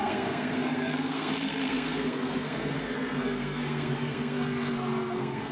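A pack of modified race cars at speed, their engines a loud, steady drone of many engines together, the pitch drifting up and down a little as the cars pass.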